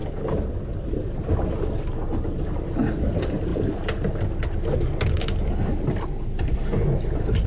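Wind buffeting the microphone on a small boat at sea, a steady low rumble, with scattered knocks and clicks from on board.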